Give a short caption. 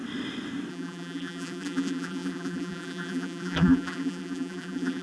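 Steady rush of a shallow, rocky mountain stream flowing over stones.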